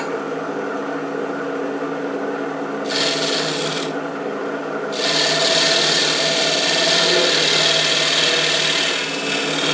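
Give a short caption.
Wood lathe motor running steadily while the spinning wood is sanded by hand, the abrasive rasping against it in stretches.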